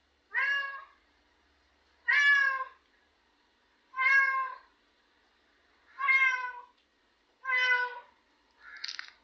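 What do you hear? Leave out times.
Domestic cat in heat calling.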